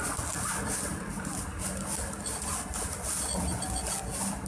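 Ladle scraping and rubbing over pizza dough as tomato sauce is spread in circular strokes, a series of short scratchy strokes. Two short tooting tones sound, one near the start and one near the end, over a low steady hum.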